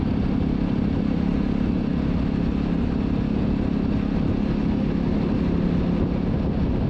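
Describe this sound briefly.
Jawa Classic motorcycle's single-cylinder engine and exhaust running steadily while the bike cruises at an even speed, with no clear revving or gear changes.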